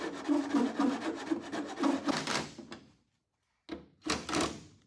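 A power drill driving a screw with a washer through a plastic valance strip: one run of about three seconds, then two short bursts near the end.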